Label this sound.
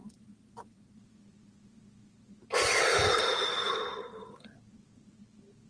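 sigh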